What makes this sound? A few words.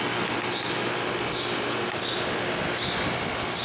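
animal chirp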